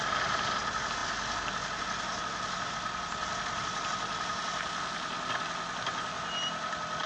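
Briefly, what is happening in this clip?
Formula 2000 race car's engine idling steadily, heard from a camera mounted on the car.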